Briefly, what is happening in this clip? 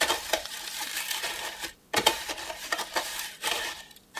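Dry panko breadcrumbs crunching and rustling as a raw pork loin cutlet is pressed and turned in them by hand, coming in repeated spells with short pauses. A few sharper clicks come from fingers and the cutlet knocking the ceramic dish.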